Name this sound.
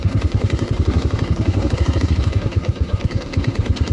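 motorcycle engine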